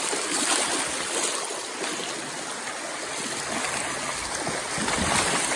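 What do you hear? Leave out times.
Shallow creek water rushing steadily over a rocky riffle.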